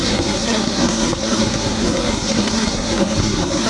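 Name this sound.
boat engine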